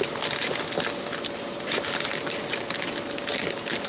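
A white mailing bag crinkling and rustling in irregular little crackles as it is handled and worked open by hand.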